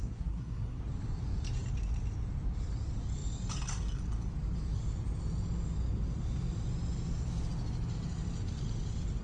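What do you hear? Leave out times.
Wind rumbling steadily on the microphone, with the faint high whine of a Tamiya Dual Rider RC trike's small electric motor and gears rising and falling as it speeds up and slows down.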